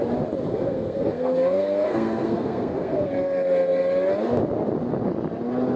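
Jet ski engine running under changing throttle, its pitch rising and falling in long sweeps, over the rush of water and wind.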